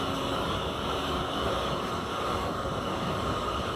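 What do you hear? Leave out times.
Steady rumble and hiss inside the carriage of an air-conditioned Mumbai suburban local train: running noise of the train mixed with the air-conditioning, even throughout with no distinct events.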